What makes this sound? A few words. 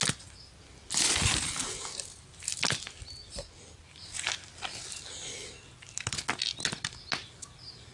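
pouring water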